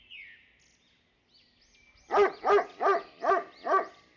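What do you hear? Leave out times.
A dog barking: a few single barks.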